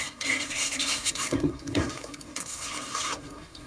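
A spoon stirring roasted tomatoes, onion and pepper in water in a stainless steel pot. About a second and a half and two seconds in, the spoon knocks twice against the pot.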